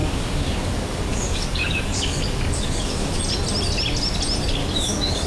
Lithuania, art the lake Luknas
Lietuva, European Union, 22 May, 14:10